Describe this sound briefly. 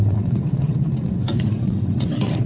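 Metal spatula stirring sautéed Malabar spinach and shrimp in a pan of steaming broth, over a steady low sizzle.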